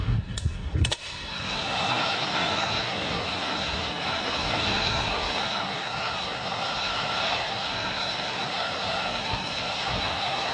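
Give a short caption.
Metal clicks and knocks of GAU-21 .50-calibre machine-gun parts being handled.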